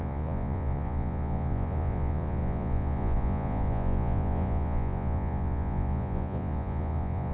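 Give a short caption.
Steady wind on the microphone over open water: an even low rumble with a hiss above it.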